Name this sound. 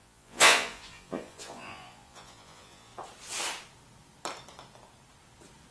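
golf club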